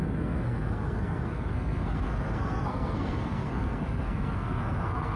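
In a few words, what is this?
ambient noise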